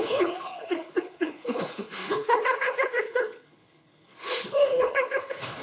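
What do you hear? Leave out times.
Two people laughing hard with their mouths full of marshmallows, in bursts.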